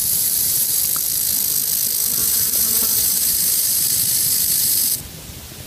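Female ridge-nosed rattlesnake rattling her tail: a steady, high-pitched buzz that cuts off suddenly near the end.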